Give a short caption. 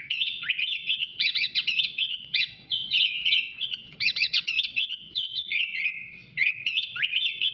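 Sooty-headed bulbul (kutilang) singing a fast, nearly unbroken run of short chattering and whistled phrases.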